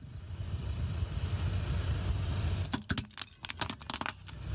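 A car tyre crushing a hard plastic toy: a quick cluster of sharp cracks and snaps about three seconds in, lasting about a second and a half, over the steady low rumble of the car.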